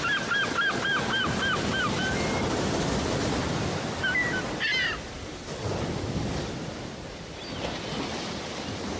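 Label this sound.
ocean waves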